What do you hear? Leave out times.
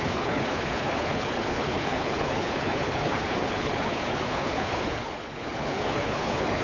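Steady rain falling, an even hiss.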